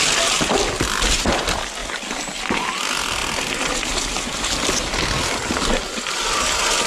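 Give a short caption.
Mountain bike riding a dirt trail.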